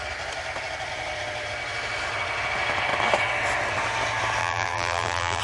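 Snowmobile engine running steadily under way, heard from on board, getting a little louder about halfway through.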